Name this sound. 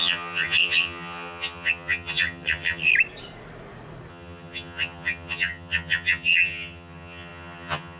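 bird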